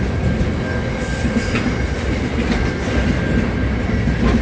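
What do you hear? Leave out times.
Container freight train rolling past close by: a steady rumble of steel wheels on the rails, with irregular clacks and knocks as the wagons pass over the rail joints and a thin steady high-pitched squeal from the wheels.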